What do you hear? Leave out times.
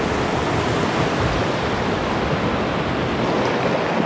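Mountain river rushing over rocks and riffles: a steady, even rush of water.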